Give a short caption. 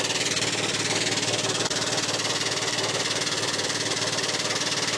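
Air-over-hydraulic pump of an 8-ton long-ram jack running on 120 psi shop air, pumping steadily with an air hiss as the ram rises smoothly.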